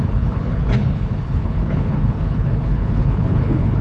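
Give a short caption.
Heavy diesel construction machinery running steadily under work.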